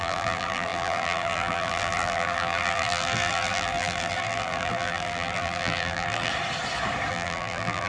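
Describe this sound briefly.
LNER A4 Pacific steam locomotive 60007 Sir Nigel Gresley working past with its train of coaches.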